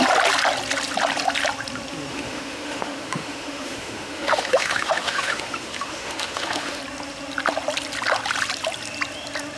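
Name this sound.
meat cleaning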